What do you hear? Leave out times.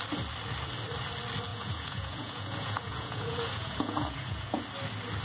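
Crushed shallots and chopped onion frying gently in oil in a metal kadai, a faint steady sizzle. A steel spoon stirs and scrapes them, clicking sharply against the pan a few times.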